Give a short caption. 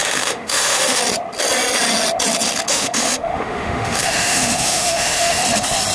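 Wood lathe running with a steady hum while a hand-held gouge cuts the outside of a spinning segmented bowl blank, a continuous coarse scraping and shaving of wood.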